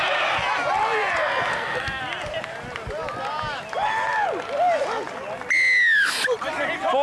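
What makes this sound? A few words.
crowd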